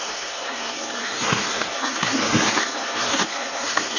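Shallow river water running, with a few light splashes as a malamute wades in.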